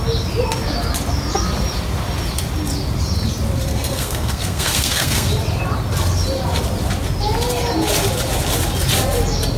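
Rooster mounting a hen to mate, with a flurry of wing flaps about halfway through and scattered scuffs in the dry leaves. Soft wavering chicken calls come in the second half.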